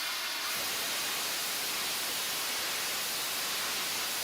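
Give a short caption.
Catalyst-bed rocket thruster on a test stand firing.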